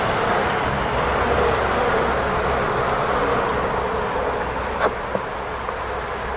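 Honey bee colony humming steadily inside an insulated plastic hive, heard close against the hive body. There is a light click about four and a half seconds in.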